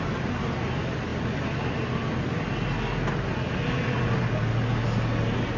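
Low steady hum of an idling vehicle engine, louder for a moment about four seconds in, over an even rush of river water as wildebeest splash across the crossing.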